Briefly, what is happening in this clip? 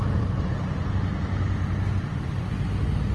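Vehicle noise.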